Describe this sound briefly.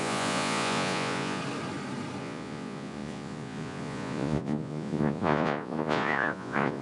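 Road and wind noise of a moving vehicle, recorded from inside it: a steady rumble and rush that swells louder several times.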